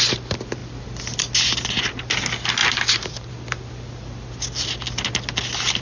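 Thin Bible pages being turned and handled: soft paper rustles and crinkles in short clusters with quiet gaps between.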